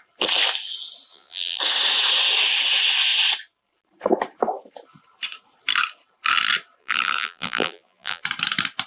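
Aerosol spray can hissing through its red straw nozzle onto the rusty flint-tube screw: a short spurt, then an even spray of nearly two seconds. A screwdriver then scrapes in the screw's slot in a string of short bursts as it turns the rusty screw.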